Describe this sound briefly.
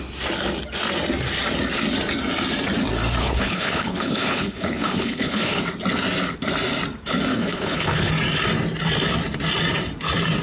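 Cow being hand-milked by two people at once, milk squirting from the teats into a half-full enamel bucket.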